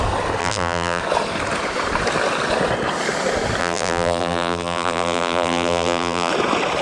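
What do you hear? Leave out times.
Steady rush of water pouring from an inflow pipe into a pond.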